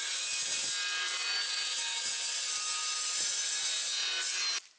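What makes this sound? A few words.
cold saw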